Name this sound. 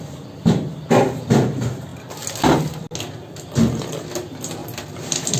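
knocking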